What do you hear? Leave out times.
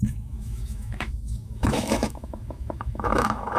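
Felt-tip marker nibs scratching back and forth on a white cardboard box as colour swatches are laid down.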